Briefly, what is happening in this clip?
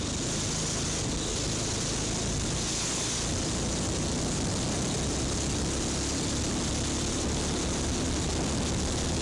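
Kart engine running hard as the kart laps the track, heard from an onboard camera mounted on the kart; loud and steady throughout.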